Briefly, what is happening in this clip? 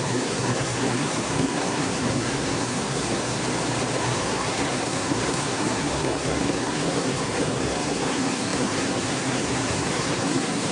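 Engine of a motorized river tour boat running steadily at cruising speed, a steady hum over the rushing water of its churning wake.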